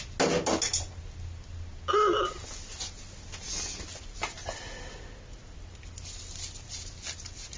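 A few sharp clicks and knocks of small tools and parts being handled at a workbench, then a brief grunt-like vocal sound about two seconds in and a single click a little later.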